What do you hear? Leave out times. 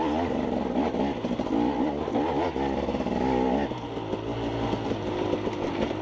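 KTM off-road motorcycle engine ridden along a dirt trail, its pitch rising and falling again and again with throttle and gear changes.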